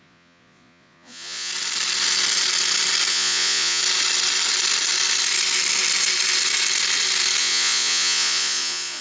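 Countertop blender running steadily for about eight seconds, churning ice cubes with milk, mango juice and yogurt into a drink. It starts about a second in and stops just before the end.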